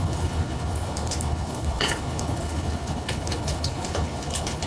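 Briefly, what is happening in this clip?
Egg-battered enoki mushroom bundles deep-frying in oil in a wok: a crackling sizzle that grows louder as more bundles go into the oil, with a few sharp knocks.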